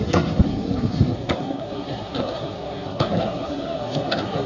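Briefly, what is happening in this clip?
The 1946 PCC streetcar W-30, a rail-grinding work car, rolling slowly along yard track with a low steady rumble and scattered light clicks and knocks from its wheels over the rail joints and switches.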